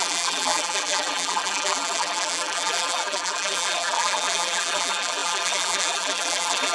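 Compressed air blowing steadily from an air-hose nozzle: an even, unbroken hiss with no change in pitch.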